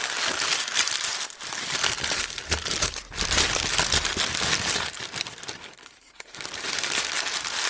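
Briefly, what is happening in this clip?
Paper being crumpled and crinkled by hand.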